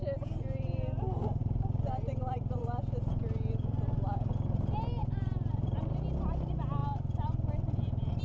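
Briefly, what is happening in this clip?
Steady low drone of a small engine pulling an open cart along a dirt road, with road rumble under indistinct chatter and laughter.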